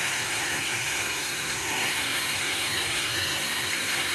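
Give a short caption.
Small handheld heat gun running steadily, blowing hot air over wet alcohol ink on tiles.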